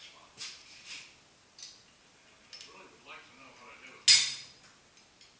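Metal pieces being handled and set down on a machine's table, with light clinks and knocks and one loud, sharp metal clank that rings briefly about four seconds in.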